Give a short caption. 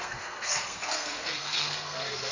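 Background voices of people talking, with noise from radio-controlled buggies driving on the track.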